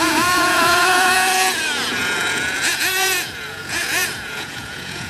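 RC truggy's motor revving with the throttle, a high-pitched whine that holds for about two seconds, drops, then rises in short blips twice more.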